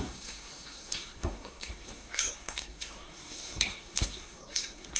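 Several people eating rice and fish curry with their hands: soft chewing and mouth sounds with scattered light clicks from fingers and utensils on plates.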